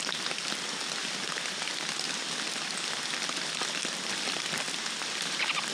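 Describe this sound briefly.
Steady pattering of rain on forest foliage, a continuous hiss dotted with many small drop ticks.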